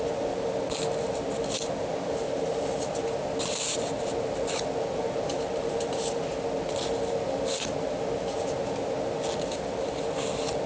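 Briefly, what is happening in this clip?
Paper sticker labels (USPS Priority Mail label stock) rustling and crinkling as they are handled and shown, in short scattered crackles over a steady low hum.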